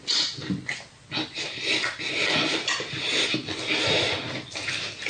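A man chewing a mouthful of deep dish pizza close to the microphone: a sharp smack near the start, then wet mouth clicks over breathing.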